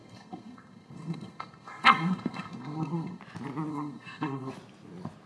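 Two Labrador puppies play-fighting, giving a string of short pitched growls and yips, the loudest a sharp one about two seconds in.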